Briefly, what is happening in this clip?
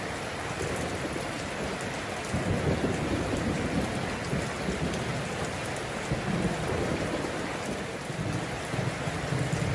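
Heavy rain pouring down steadily.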